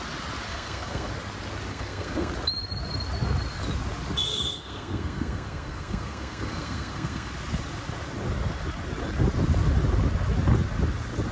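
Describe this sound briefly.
Wind buffeting the microphone over the noise of traffic on a wet road.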